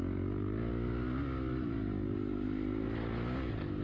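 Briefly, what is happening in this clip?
Honda CRF250X's single-cylinder four-stroke engine being ridden hard, revving up and dropping back again and again as the rider accelerates and shifts along the track.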